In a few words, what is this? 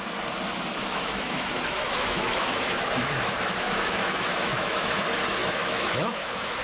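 culvert outflow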